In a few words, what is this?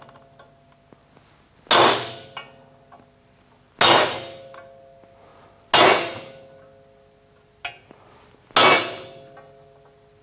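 hammer and punch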